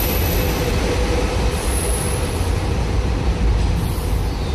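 SEPTA Silverliner IV electric multiple unit pulling out of the station, its wheels rumbling over the rails with thin high wheel squeals near the start and about two seconds in.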